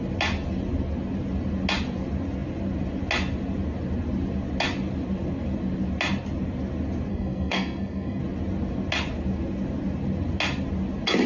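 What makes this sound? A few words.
metronome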